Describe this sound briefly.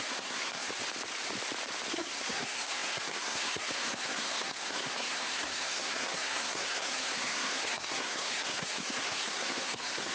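Spring water pouring down a cliff face at the foot of a waterfall, splashing over the rocks close by: a steady rushing hiss with a fine patter of drops.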